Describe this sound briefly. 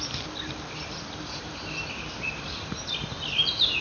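Small songbirds singing and chirping continuously, many quick trills and twitters over a faint background hiss.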